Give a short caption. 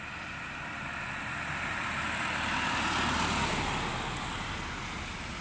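A car passing close by.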